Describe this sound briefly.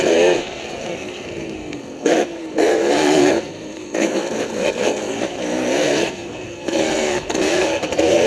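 Dirt bike engine revving up and down in short bursts of throttle, with scattered knocks and rattles from the bike over rough ground.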